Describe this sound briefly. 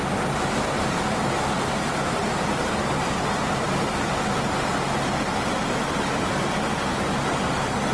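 Helicopter cabin noise: the engine and rotor drone, heard from inside the cabin, steady and loud, with a faint steady whine on top.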